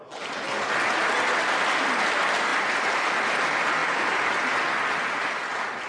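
Arena audience applauding a snooker pot on the black. The clapping builds within the first second, holds steady and begins to fade near the end.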